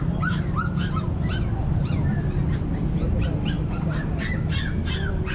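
Caged puppies yelping and whining: a steady stream of short, high calls, several a second and overlapping, over a low background rumble.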